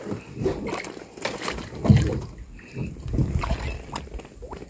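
Water sloshing and splashing around a fyke net being hauled alongside a small boat, with a few dull thumps, the loudest about two seconds in.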